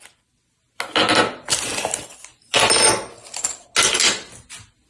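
Metal bidet-sprayer fittings, the chrome T-valve among them, clattering and clinking against a stone countertop as they are handled and set down, in three separate bursts.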